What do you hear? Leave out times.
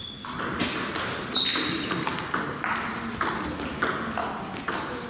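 Table tennis rally.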